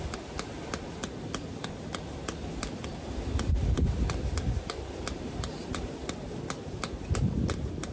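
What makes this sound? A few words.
flip-flop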